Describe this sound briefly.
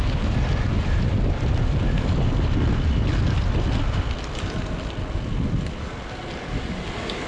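Wind buffeting the microphone of a camera riding on a moving bicycle.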